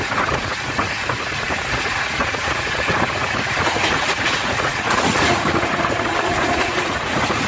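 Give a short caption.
Express passenger train running at speed, heard from an open coach door: a steady rush of wind and wheels on the rails, with constant rapid clicking and rattling.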